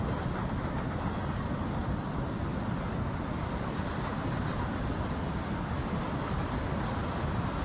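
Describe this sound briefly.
Steady, even rolling noise of a log train's loaded wagons running along the track, with no distinct engine note.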